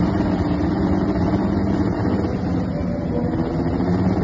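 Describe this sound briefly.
Diesel garden tractor engine working hard under load while pulling a weight-transfer sled. It makes a steady, loud drone whose pitch wavers slightly as the load changes.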